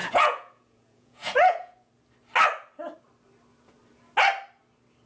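Small black-and-tan dog barking about five times, roughly a second apart, looking up and barking at the person filming.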